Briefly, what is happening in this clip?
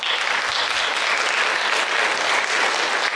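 Audience applauding: a few scattered claps.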